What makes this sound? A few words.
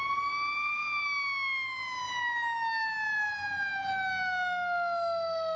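siren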